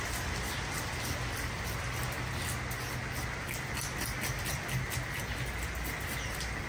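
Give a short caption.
Fish scales being scraped off a whole snapper with a fork on a wooden cutting board: a run of quick, irregular scratchy ticks as the scales flick off.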